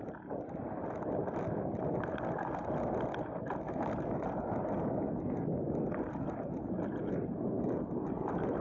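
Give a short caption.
Riding noise from a bicycle ride picked up by an action camera.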